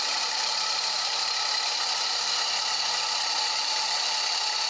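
New Holland 3230 tractor's diesel engine running steadily as it pulls a rotary tiller, an even, unbroken drone.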